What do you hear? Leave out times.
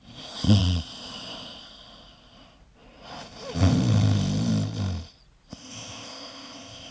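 A person snoring in a slow, regular rhythm.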